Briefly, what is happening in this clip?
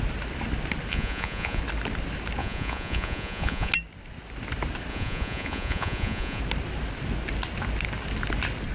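A horse moving along a wet, muddy track: hoofbeats with scattered sharp clicks over steady wind and movement noise on a helmet-mounted camera.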